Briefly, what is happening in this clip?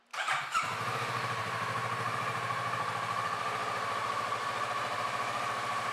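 2017 Kawasaki Ninja 650's parallel-twin engine started after a few clicks and a brief faint hum.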